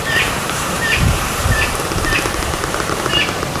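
A bird calling a short, high note over and over, roughly once or twice a second, with a couple of low thumps about one and a half seconds in.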